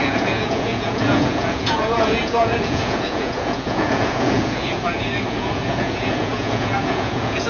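Double-decker AC express passenger coach running at speed, heard from inside the cabin: a steady rumble of wheels on rail with a few faint clicks over the track. Passengers' voices murmur in the background.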